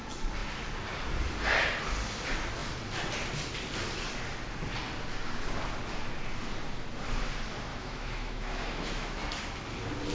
Euphrasian Basilica Complex, Poreč, Croatia - spacious rooms
with wooden floors ... quick intervention of opening up a small window, to release outside in